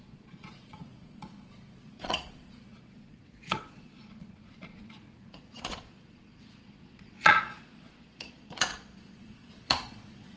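Irregular knocks and taps of a kitchen knife and cucumber chunks against a wooden cutting board as the cucumber is cut and the pieces are handled, about six distinct knocks spaced a second or two apart.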